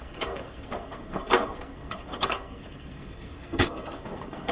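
Stainless-steel parts of a Magma Chefsmate gas grill knocking and clicking as they are fitted back in by hand: a handful of sharp knocks, the loudest about one and a half seconds in and again near the end.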